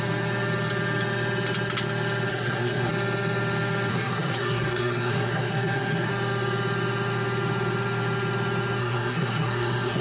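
Old ironworker's electric motor running with a steady hum, with a few light clicks about one and a half seconds in.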